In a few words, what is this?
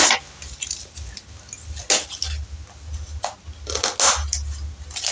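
paper bag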